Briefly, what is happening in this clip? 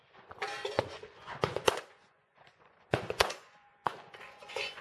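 Handgun shots fired at steel targets, with the clang of hits on the steel plates. About ten sharp reports, several in quick pairs, with a faint ring of the steel after some of them.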